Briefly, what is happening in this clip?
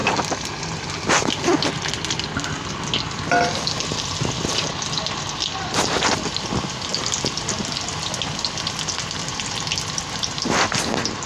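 Onion samosas deep-frying in hot oil in a kadai: a steady sizzle full of small crackles, with a few sharp clicks.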